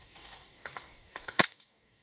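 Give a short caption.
Airsoft Glock 17 pistol firing single shots as sharp, loud cracks in three strings.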